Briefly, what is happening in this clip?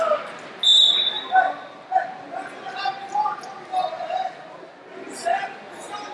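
Voices shouting and calling out across a large, echoing hall, with short shrill blasts of a referee's whistle.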